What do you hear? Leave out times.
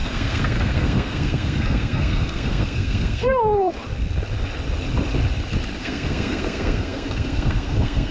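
Wind buffeting an action camera's microphone as a mountain bike rides fast down a dirt trail, with a steady low rumble from the ride.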